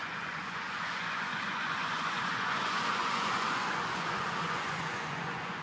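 Motorcycle approaching slowly, its engine a low steady note that grows toward the end. Over it, a rushing swell of vehicle noise rises to a peak about halfway through and then eases.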